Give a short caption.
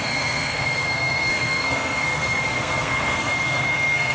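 Twin turbofan engines of a Dassault Falcon 20 business jet running with a steady high whine over a rumble.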